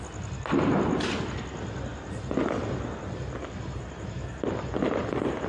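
Fireworks going off: three sharp bangs, each trailing off in a rolling echo, the loudest about half a second in.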